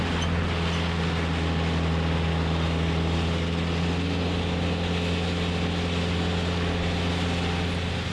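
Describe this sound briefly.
Diesel engine of a Sperling large rail saw machine running steadily at a constant speed, powering its hydraulics.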